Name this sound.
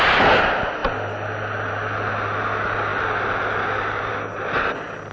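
firework rocket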